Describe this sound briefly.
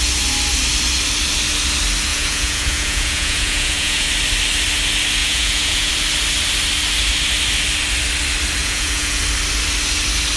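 Steady rushing hiss over a flickering low rumble, with a constant machine hum underneath.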